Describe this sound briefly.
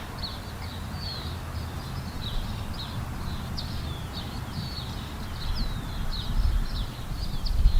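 Small songbirds chirping without a break, many short high calls overlapping, over a low rumble.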